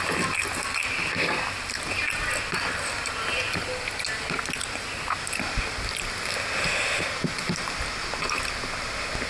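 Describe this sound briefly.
Close-up chewing and biting of a mouthful of rice with crispy pork belly and chili sambal: irregular crunches and wet mouth clicks.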